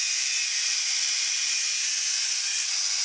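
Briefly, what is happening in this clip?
A steady high-pitched hiss and whine.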